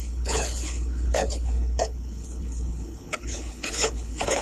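Thick freezer frost being scraped off a freezer's inside wall with a hand tool: about six short rasping scrapes, unevenly spaced, over a steady low hum.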